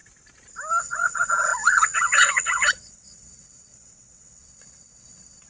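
Whistled green pigeon (punai) call: a quick run of warbling, up-and-down whistled notes. It starts about half a second in, lasts about two seconds and stops abruptly.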